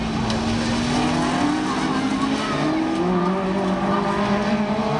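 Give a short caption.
Several autograss race cars, small hatchbacks, racing on a dirt track, their engines revving hard and overlapping. The pitch keeps climbing and dropping through gear changes and as the cars pass.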